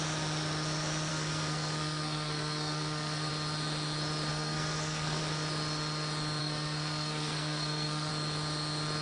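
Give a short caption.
Bixler 2 RC plane's brushless electric motor and pusher propeller running at steady speed, a steady whine heard from a camera riding on the plane.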